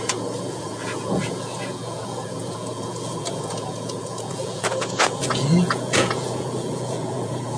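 Steady low hum of a car's engine and tyres heard inside the cabin while driving slowly, with a few sharp clicks in the second half.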